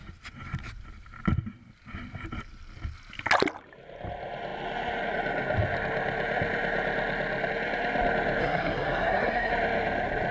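Knocks and bumps of a camera being handled, then a splash about three and a half seconds in as it goes into the water; after that, a steady muffled underwater rush with a constant hum running through it.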